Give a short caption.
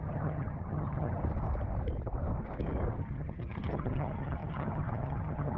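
Wind buffeting a GoPro's microphone at speed, with many small clicks and rattles throughout, typical of a mountain bike rolling over a rough dirt trail.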